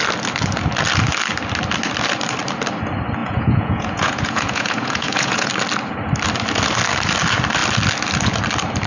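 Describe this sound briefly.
Plastic snack packets crinkling as they are handled and opened by hand, in bouts with short pauses between.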